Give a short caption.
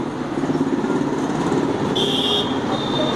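Steady road traffic noise, engines of passing vehicles running.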